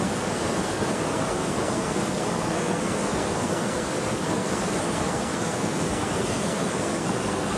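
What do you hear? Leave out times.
A steady, even rushing hiss with no breaks or changes.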